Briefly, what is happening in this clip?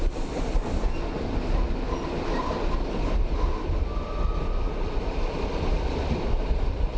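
EN57 electric multiple unit running along the line, its wheels clicking over the rail joints.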